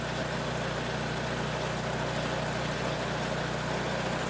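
Portable bandsaw sawmill's engine running steadily and faintly while the saw head is pushed along a log, its silver-soldered blade back in service.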